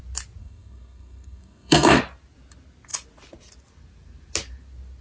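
Small craft scissors clicking a few times, the loudest a double click about two seconds in.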